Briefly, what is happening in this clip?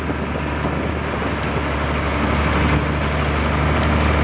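Fendt 514C tractor engine running steadily under load while driving a Claas Liner 2900 twin-rotor rake through cut grass.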